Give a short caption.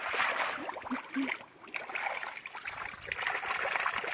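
Shallow muddy water sloshing and splashing as hands grope and scoop through a flooded paddy field for fish, with footsteps wading in the mud.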